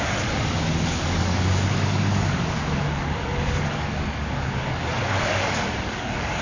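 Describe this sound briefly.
Street traffic: car engines running close by over a steady wash of road noise.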